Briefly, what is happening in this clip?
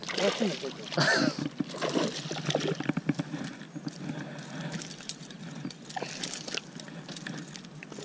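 Spinning reel being cast and cranked in.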